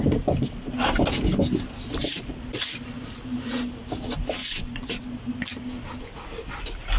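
Rubber eraser scrubbing on drawing paper in short, irregular strokes, with a few brisker rubs, erasing unneeded pencil guide lines.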